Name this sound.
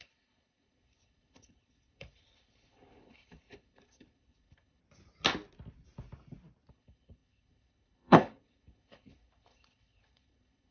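rolling pin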